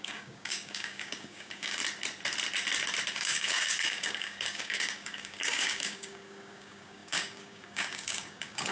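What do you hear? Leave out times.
Foil blind-pack wrapper crinkling and tearing as it is pulled open by hand.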